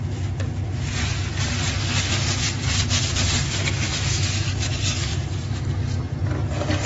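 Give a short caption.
Soft rustling and rubbing of hands, a paper tissue and the plastic lid of a single-serve pod coffee maker as the lid is lifted and the tissue is worked into the pod holder, over a steady low hum.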